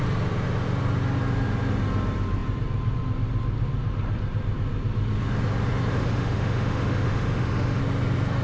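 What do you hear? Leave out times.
Truck engine running steadily, its pitch rising and falling a little as the truck is maneuvered at low speed.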